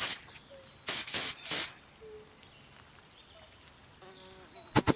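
Short hissing spray bursts of liquid sprayed onto a rusty gun's action: one right at the start and two more about a second in. Near the end a loud, rapid rattle of about ten pulses a second begins.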